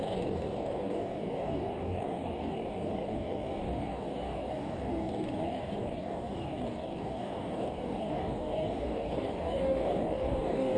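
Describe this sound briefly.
Wind rumbling on a body-worn camera's microphone high up on a building: a steady low rumble.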